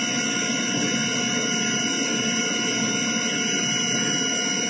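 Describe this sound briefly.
Retrofitted CNC mill running a cutting program: a steady hiss with several fixed high whining tones from the spindle and servo drives, unchanging throughout.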